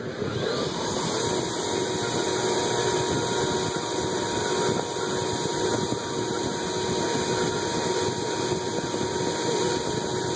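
KMG belt grinder motor comes up to speed about half a second in, then runs steadily with a constant hum while the steel cleaver blade is ground on the belt.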